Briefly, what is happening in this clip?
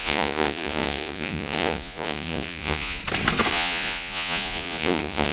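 Mountain bike ridden down a wet, muddy, leaf-covered trail: tyres crunching and crackling through wet leaves and mud, with a steady clatter of small knocks as the bike rattles over roots.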